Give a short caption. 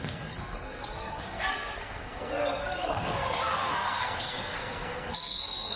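Basketball being dribbled on a hardwood gym floor during live play, amid players, coaches and spectators calling out, all echoing in a large gymnasium.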